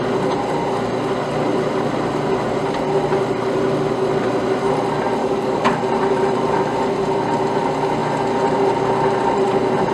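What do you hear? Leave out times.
Drill press running steadily as a number 6 drill bit cuts down through an oil pan drain plug held in a vise.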